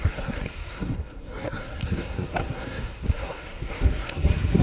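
Mountain bike riding down a rocky trail, heard from a camera mounted on the bike or rider. The tyres rumble and thud over the rock ledges, the bike rattles, and wind buffets the microphone. There is a heavier series of jolts near the end.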